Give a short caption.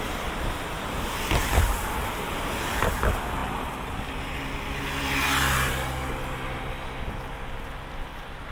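Cars passing close by on the bridge road, each one's tyre noise swelling and fading.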